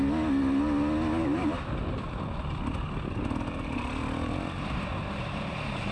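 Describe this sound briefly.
Enduro motorcycle engines revving hard, their pitch rising and falling again and again with throttle and gear changes, in repeated loud surges.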